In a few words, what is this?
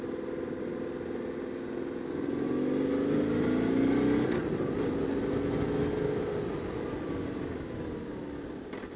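motorcycle engine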